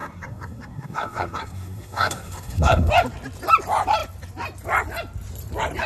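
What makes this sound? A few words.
dog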